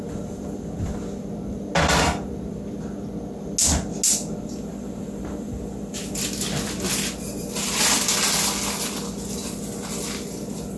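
Sharp knocks and clatters as a frying pan of salted pumpkin seeds is set on a gas stove: one about one and a half seconds in, then two close together about three and a half seconds in. These are followed by a run of light clicks and a soft rush as the gas burner is lit under the pan.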